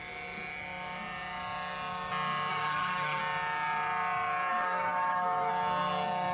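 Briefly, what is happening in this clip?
Several vehicle horns held at once in long blasts as a convoy drives slowly past, over the steady low running of a lorry's engine.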